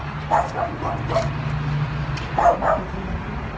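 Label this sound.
dog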